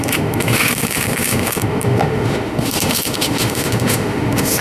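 Rapid crackling, crinkling and tearing of cardboard and plastic packaging as the contents of a Pokémon Sun and Moon Elite Trainer Box are handled, sped up in a time lapse.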